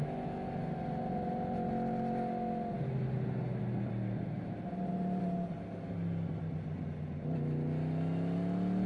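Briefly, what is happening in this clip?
Yamaha MT-10's crossplane inline-four engine pulling along on the road, its pitch climbing and falling several times as the throttle opens and closes through the gears, with wind rush underneath.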